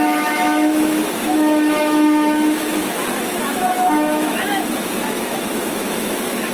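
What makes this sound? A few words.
train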